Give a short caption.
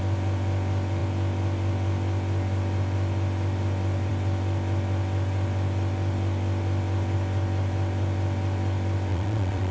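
Air conditioner running: a steady low hum with several faint, even tones above it, unchanging throughout.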